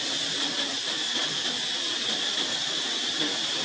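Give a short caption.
Steady, high-pitched drone of insects.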